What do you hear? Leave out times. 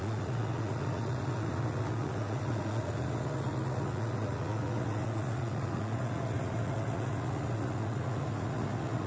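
Diesel engines of an excavator and a combine harvester running steadily in one constant drone while the excavator works its arm to free the combine from clay mud.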